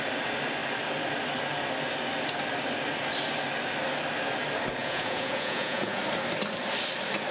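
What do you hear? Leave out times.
Diced onions and black bean sauce stir-frying in a wok, sizzling under a steady roaring noise, with the metal ladle scraping and clanking against the wok.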